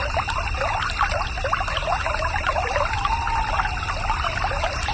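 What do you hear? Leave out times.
Small stream trickling and babbling steadily over stones.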